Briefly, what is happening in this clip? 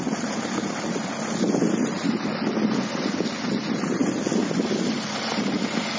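Wind buffeting the microphone in gusts, over the steady running of an LS Plus 100 tractor's engine.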